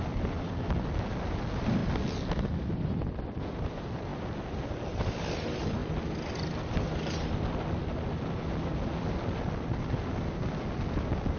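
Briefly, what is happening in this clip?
Wind buffeting the microphone of a camera riding on a moving Vespa scooter, over the scooter's engine running steadily.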